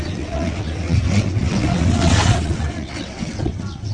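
Fired clay bricks being handled and stacked, with a short scrape about two and a half seconds in, over a steady low rumble.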